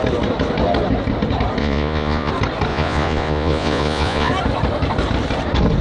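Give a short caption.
Fireworks display: a continuous run of aerial shell bursts and crackling reports.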